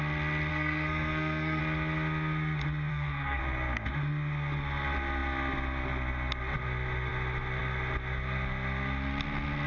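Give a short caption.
Race motorcycle engine heard from the bike's tail.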